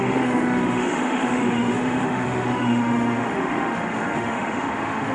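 Steady traffic noise from a busy city road: a dense rumble of passing cars, with a low drone running through it.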